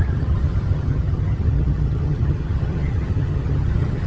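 Steady low rumble of a vehicle's engine and tyres heard from inside the cabin while it moves along the road.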